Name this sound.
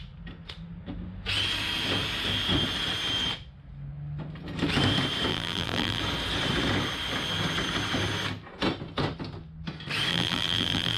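cordless drill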